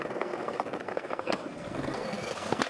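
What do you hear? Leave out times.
Skateboard wheels rolling steadily over brick paving, a continuous rumble.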